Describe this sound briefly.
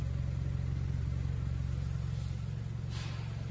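Volkswagen Polo Mk5's 1.4-litre CGGB four-cylinder petrol engine idling steadily.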